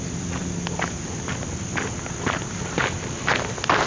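Footsteps on gravel: a few irregular steps that grow louder near the end.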